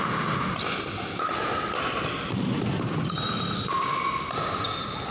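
Pickleball paddles striking plastic pickleballs in an irregular run of sharp pops, about two a second, from several games at once. Each pop has a brief ringing tone and echoes in a large gym.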